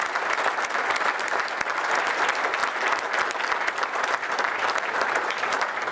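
Audience applauding, a dense, steady spatter of many hands clapping that dies away at the very end.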